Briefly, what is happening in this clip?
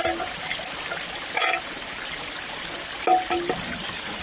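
Small forest stream trickling steadily.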